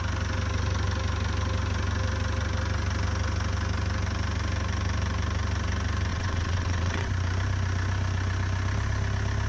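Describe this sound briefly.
Inboard marine diesel engine idling steadily.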